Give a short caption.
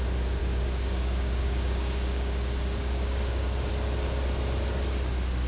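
Steady low drone of a Beechcraft Sierra's four-cylinder Lycoming IO-360 engine and propeller heard inside the cockpit on short final for landing.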